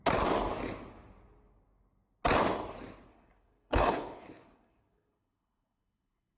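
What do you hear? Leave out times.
Four shots from a Sig Sauer M17 9 mm pistol, fired one at a time at uneven intervals.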